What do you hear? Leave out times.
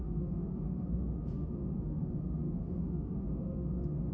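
Airbus A321-200 cabin noise while taxiing: a steady low rumble with a constant hum from the jet engines at low power. A few faint, short hisses come through now and then.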